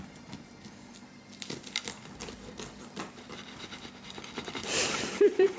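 Knife cutting through the crisp, caramelised, buttery crust of a kouign-amann, a run of small crackles and crunches with a longer, louder crunch about four and a half seconds in.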